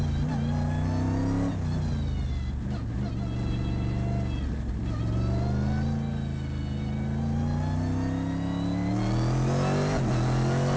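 Racing stock car's V8 engine heard from inside the cockpit at race pace. The revs climb and fall with gear changes and braking, dropping sharply a couple of times early on, then climbing steadily through the second half before another drop near the end.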